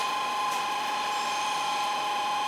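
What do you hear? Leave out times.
Train noise in a station.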